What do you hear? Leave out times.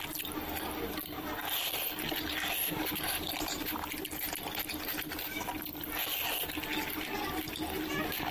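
Close-miked hand eating of water-soaked rice (panta bhat): fingers squishing and mixing wet rice with a steady run of small wet clicks and drips, and mouth sounds of chewing, with a few louder moments. A faint steady hum sits underneath.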